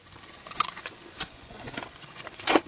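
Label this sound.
ratchet wrench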